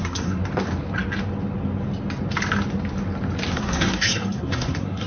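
Light, irregular taps, clicks and brief rustles from green-cheeked conures moving about a wooden and rope play stand: claws and beaks on the perches, with a wing flutter.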